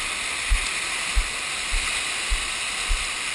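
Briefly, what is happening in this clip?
Shallow surf washing around a GoPro held at the waterline.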